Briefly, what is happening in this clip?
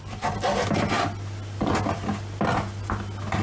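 A chef's knife chopping carrots on a cutting board.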